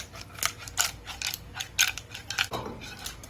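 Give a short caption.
Metal tongs clicking and scraping against a metal frying pan as pasta in tomato sauce is tossed and stirred.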